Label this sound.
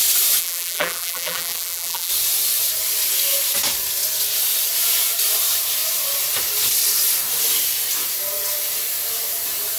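water tap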